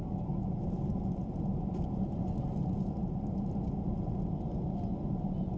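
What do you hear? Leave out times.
Airbus A330-300 cabin noise in cruise: a loud, steady low rumble of engines and airflow. Faint light clicks and rustles of plastic wrap and cutlery sit on top.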